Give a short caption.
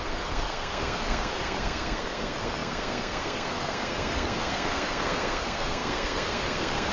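Water pouring over a multi-tiered rock spillway waterfall close to the microphone.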